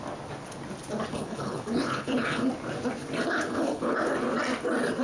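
Welsh Springer Spaniels playing rough with their puppies, giving a string of short growls and yelps. The sounds start about a second in and are loudest in the second half.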